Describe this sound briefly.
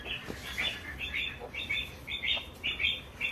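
Small birds chirping.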